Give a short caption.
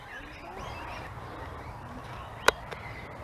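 Birds chirping faintly in the background, with a handful of sharp clicks.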